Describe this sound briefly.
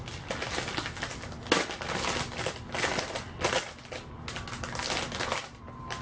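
Silver anti-static bag around a graphics card crinkling as it is handled, in a string of irregular crackles.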